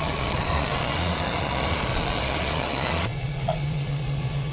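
A small electric motor runs steadily with a rushing hiss and a thin high whine, then cuts off suddenly about three seconds in, leaving a low electrical hum.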